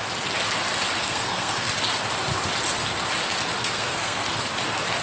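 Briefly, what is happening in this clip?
Steady rain falling on standing floodwater, a continuous hiss of many small drops splashing on the water's surface.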